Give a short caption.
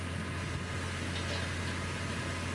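Diesel engine of a heavy road-construction machine running steadily, with a constant low hum.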